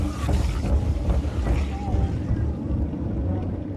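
Roller coaster ride heard from an on-ride camera: wind rushing over the microphone over a steady low rumble of the train on its track.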